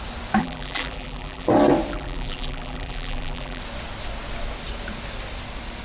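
Handling noises from aluminium basins of raw chicken wings on a wooden table: a few light knocks, then a louder clunk about one and a half seconds in, followed by a low steady background.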